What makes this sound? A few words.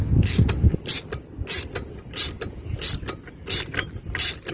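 ratchet wrench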